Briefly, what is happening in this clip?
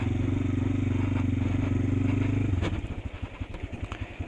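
Motorcycle engine held at steady raised revs.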